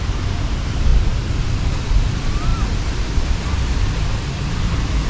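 Steady rush of a waterfall's falling water, with an uneven low rumble underneath.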